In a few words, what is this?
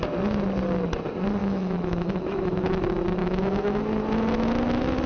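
race car engine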